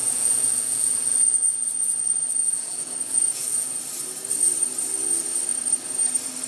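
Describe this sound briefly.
Metal lathe turning a steel shaft: the motor and spinning chuck hum under the scraping of the cutting tool on the steel.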